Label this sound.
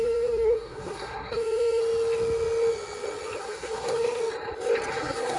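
RC loader motor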